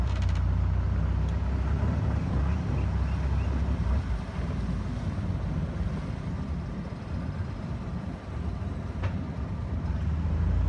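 Boat engine running steadily, a continuous low rumble.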